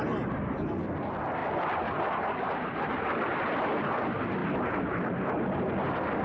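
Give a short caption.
Military fighter jets flying low past.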